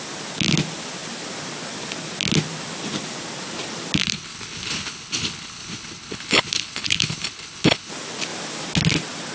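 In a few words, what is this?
fingernail tapping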